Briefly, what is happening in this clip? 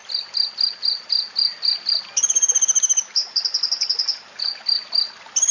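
Van Hasselt's sunbird (kolibri ninja) singing.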